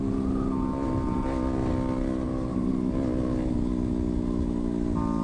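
Sport motorcycle engine running at road speed under steady throttle, its note dipping and rising briefly a couple of times.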